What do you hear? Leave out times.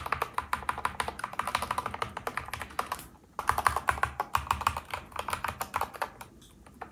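Typing on a Lofree mechanical keyboard.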